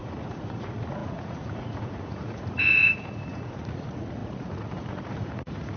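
Steady hiss of light drizzle outdoors. About three seconds in there is one short, loud, high beep.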